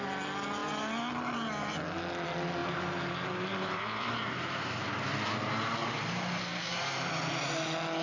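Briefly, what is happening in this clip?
Several bilcross race cars' engines running hard at once. Their pitch repeatedly rises and falls as they rev up through the gears and lift off for corners, over one another, without a break.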